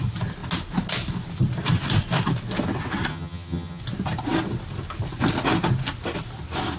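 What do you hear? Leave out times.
Irregular clicks, taps and rustling of a corrugated rubber accordion hose and its fittings being handled and pushed into place by hand.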